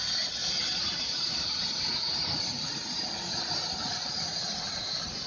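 CNC plasma cutter torch cutting metal plate: a loud, steady hiss of the plasma arc and its air jet. The hiss breaks sharply right near the end.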